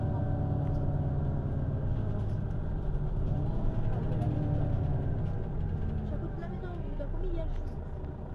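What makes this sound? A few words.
bus engine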